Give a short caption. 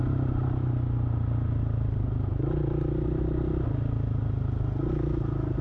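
KTM 500 single-cylinder four-stroke dirt bike engine running under way.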